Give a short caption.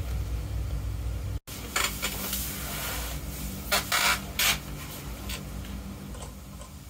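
Typing on an external computer keyboard.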